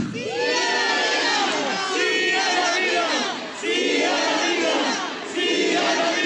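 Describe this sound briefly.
Crowd of demonstrators shouting together in several loud surges, with short dips between them.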